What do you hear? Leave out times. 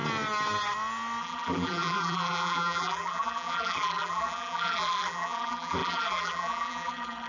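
Dremel rotary tool with a sanding drum running at speed, grinding down a hard plastic action-figure shoulder peg to thin it. Its steady whine dips in pitch each time the drum is pressed into the plastic.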